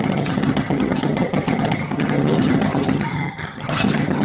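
Rapid, irregular clicking and tapping: a French bulldog's claws scrabbling on a hardwood floor as it runs and turns.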